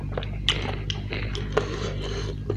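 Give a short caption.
Close-up chewing, biting and crunching of roast chicken.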